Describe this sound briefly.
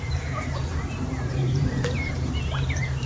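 Small birds chirping in short rising and falling calls over a steady low hum.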